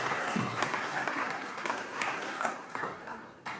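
Congregation applauding a welcome, the clapping tapering off over the last second or so.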